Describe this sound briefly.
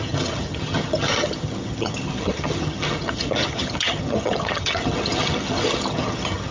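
Close-miked mouth sounds of a person chewing and biting grilled street food with rice: wet smacking and crunchy snaps with sharp clicks.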